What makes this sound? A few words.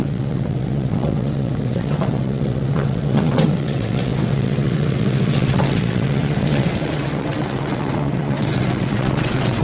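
car engine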